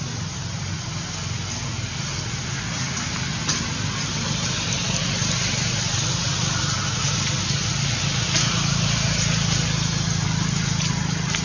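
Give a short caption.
A steady low rumble of outdoor background noise, with a few faint scattered clicks.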